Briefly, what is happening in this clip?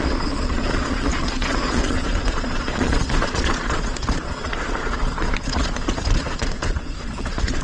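Polygon Siskiu full-suspension mountain bike descending a packed dirt trail: tyres rolling over dirt and loose gravel, with the chain and frame clattering over bumps. Wind rumbles steadily on the camera microphone.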